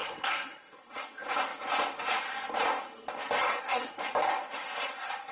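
Plastic washbasin scraping and knocking along a stone floor as a pug shoves it with its head, in a run of irregular scrapes about every half second to a second.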